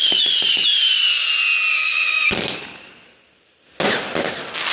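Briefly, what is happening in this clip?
Heron 'Burning Wolf' compound firework cake (144 shots, 25 mm calibre) firing.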